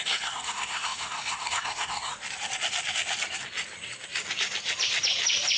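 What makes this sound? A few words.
toothbrush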